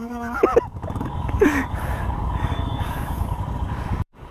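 Motorcycle engines idling, a low uneven rumble, with a brief break near the end.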